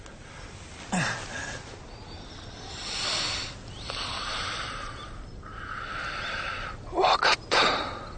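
A man weeping: ragged, gasping sobs and shaky breaths. A sharp gasp comes about a second in, and a cluster of loud, choking sobs comes near the end.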